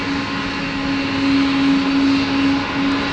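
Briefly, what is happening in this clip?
Boeing 777-200 airliner's twin jet engines idling as it taxis past: a steady engine hum with several whining tones.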